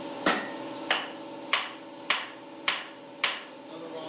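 Hammer blows on a Ford 289 V8's cast-iron cylinder head: six sharp strikes, about one every 0.6 s, knocking the head loose from the block.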